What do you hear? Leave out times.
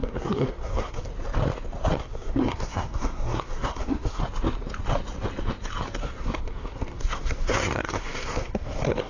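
Biting and crunching chunks of a frozen yellow ice slab, with a dense run of crackling chews and a few louder bites spread through.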